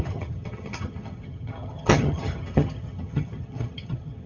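A few sharp knocks and clatters, the loudest about two seconds in, over a steady low hum inside a tower crane operator's cab.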